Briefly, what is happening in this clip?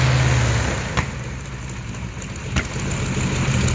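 Radial engine running on a test stand.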